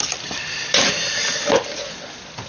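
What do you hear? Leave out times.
A spatula spreading whipped cream over a cake layer in a springform tin.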